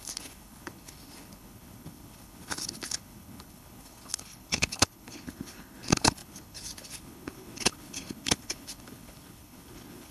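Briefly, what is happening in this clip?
Large knife blade shaving and carving a piece of wood.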